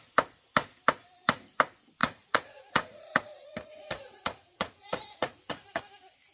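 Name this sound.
hammer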